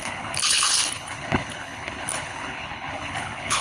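Teeth biting into a dry, crisp Guerrero corn tostada: one loud crunch about half a second in that lasts about half a second, then a shorter, quieter crunch near the end.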